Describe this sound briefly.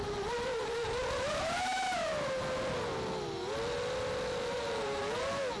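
Brushless motors and propellers of an Eachine Wizard X220 racing quadcopter whining steadily in flight, the pitch rising and falling with the throttle.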